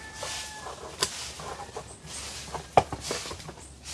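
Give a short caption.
Leaves and branches of an ackee tree rustling and knocking while pods are worked down with a picking stick.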